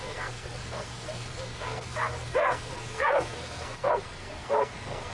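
A dog barking repeatedly: about six short barks, spaced half a second to a second apart, starting about one and a half seconds in, over a low steady hum.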